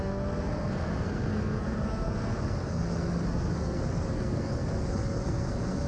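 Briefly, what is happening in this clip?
Onboard sound of a Spec Racer Ford Gen3 race car's four-cylinder engine at speed on track, under heavy wind rush: the engine note climbs slowly as the car pulls down a straight.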